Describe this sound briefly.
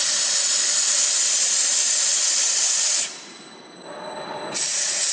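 Double-shaft automatic roll cutting machine slicing tape rolls in a repeating cycle.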